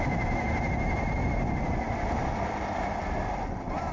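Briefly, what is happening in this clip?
RC monster truck's motor and drivetrain running, a faint high whine over a dense rumble of tyres and vibration on asphalt, heard from a camera mounted on the truck.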